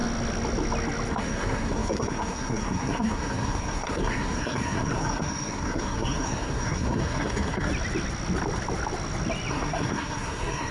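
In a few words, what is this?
trolling motor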